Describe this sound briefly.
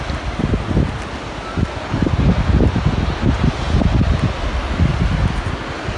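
Wind gusting across the phone's microphone, an uneven low rumble and buffeting.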